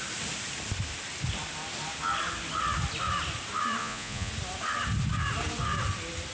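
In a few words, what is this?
bird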